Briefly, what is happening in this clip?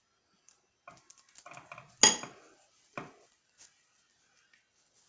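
A metal spoon knocking against a bowl: a few light taps.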